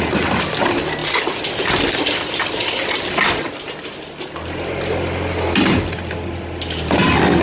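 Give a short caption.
Excavator engine running while concrete and brick rubble clatters and crashes down during demolition of a house.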